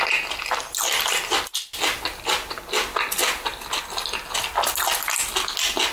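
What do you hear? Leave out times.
Close-miked eating of black bean instant noodles.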